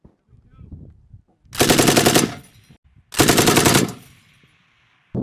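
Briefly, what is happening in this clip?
M240B 7.62 mm belt-fed machine gun firing three short bursts of rapid automatic fire, each a quick string of shots. The third burst is the longest.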